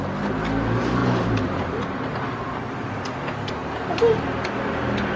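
A motor vehicle's engine running with a steady low hum, with a few faint light clicks over it.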